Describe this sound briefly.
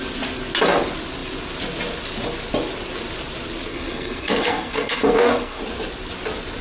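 Metal tongs clicking and knocking as lit charcoal briquettes are picked up and set down on a metal cooking table. The clicks come in scattered clusters over a steady low hiss.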